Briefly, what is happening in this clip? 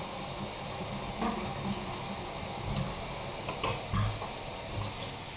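Kitchen tap running steadily into a stainless steel sink, with a few light knocks and clatters of things being handled at the sink.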